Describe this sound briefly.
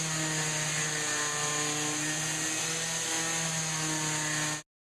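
Festool half-sheet orbital sander running on a hardwood door frame, its dust-extractor vacuum drawing through the pad: a steady whir over a hiss, the pitch wavering a little as the sander is pushed back and forth.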